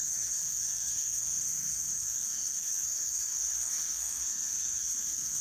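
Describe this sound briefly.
Steady, high-pitched chorus of insects trilling continuously over a faint low rumble.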